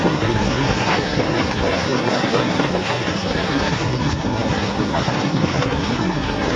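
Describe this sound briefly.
A heavy vehicle's engine running steadily, with wind buffeting the microphone.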